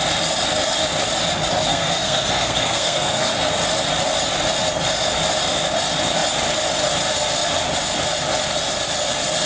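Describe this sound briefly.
Walk-behind asphalt cutting saw with a small engine running steadily as its blade cuts along the road surface.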